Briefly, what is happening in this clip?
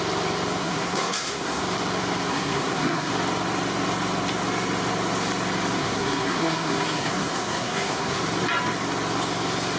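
Chopped onions and green chillies sizzling in hot oil in a large aluminium pot, with a long metal ladle stirring and now and then clinking and scraping against the pot, over a steady low roar.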